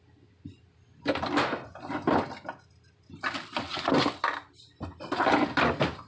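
Three bouts of rustling and clattering from kitchenware being handled, each about a second long with sharp knocks in them.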